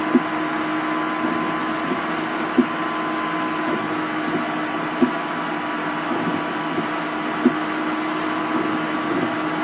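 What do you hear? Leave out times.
Steady hum inside a stopped Chevrolet Tahoe's cabin, from the idling engine and blower fan.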